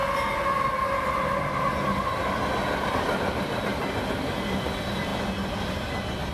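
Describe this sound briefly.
Freight train passing close by.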